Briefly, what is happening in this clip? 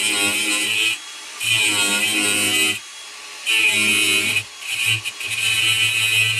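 Abrasive cut-off wheel on a power tool grinding through high-carbon steel plate to cut out a knife blade blank: a harsh grinding noise over the tool's motor hum, cutting in and out many times in short passes.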